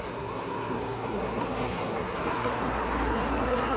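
Steady drone of a game-fishing boat's engine under way, with wind and sea noise, slowly growing louder.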